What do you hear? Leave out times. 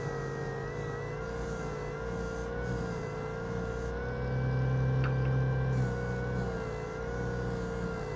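Small 140-watt Parkside bench disc sander running steadily under light load, its motor whine wavering slightly in pitch, with a soft hiss as an epoxy resin piece is sanded on a fine 5000-grit disc.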